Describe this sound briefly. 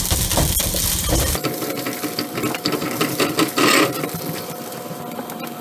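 Sliced onions sizzling in a little hot oil in a wok and being stirred with a spatula, with a few sharp knocks of the utensil against the pan.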